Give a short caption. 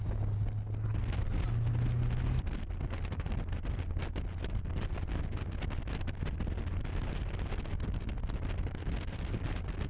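Classic Triumph TR sports car's engine running on the road.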